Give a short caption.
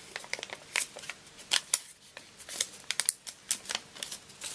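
A sheet of paper being folded and creased by hand: irregular rustling and crinkling, with sharp crackles as the folds are pressed flat.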